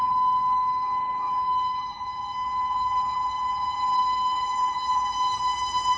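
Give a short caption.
Indian Railways locomotive air horn held on one long steady note.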